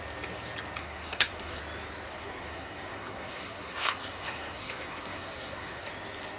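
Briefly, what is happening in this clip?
Crispy fried salmon being torn, bitten and chewed: irregular sharp crunches and cracks, over a steady low hum.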